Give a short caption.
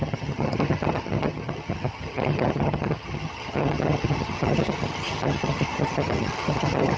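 Wind buffeting the phone's microphone at the open window of a moving train, a rough, irregular crackling rush with constant gusty pops and no steady rhythm.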